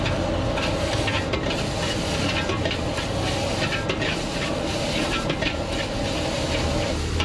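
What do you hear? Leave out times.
Fried rice stir-frying in a wok over a high gas flame. A metal ladle scrapes and clanks against the wok many times over steady sizzling.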